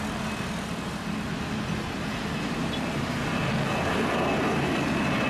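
Twin-engine jet airliner's turbofans at takeoff power as it lifts off and climbs out: a steady rushing noise over a low hum that grows louder, with a faint high whine joining about halfway through.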